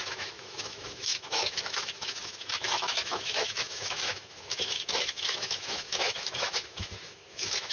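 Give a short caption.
Hands rubbing and handling a white MDF board, with small scrapes and taps.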